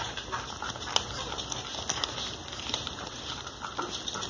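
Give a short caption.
Chihuahua eating dry food from a small steel bowl: irregular small clicks and crunches of kibble and bowl.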